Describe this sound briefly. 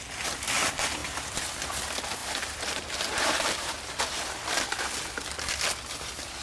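Dry cornstalks and leaves rustling and crackling as ears of corn are picked and husked by hand, in quick irregular crackles.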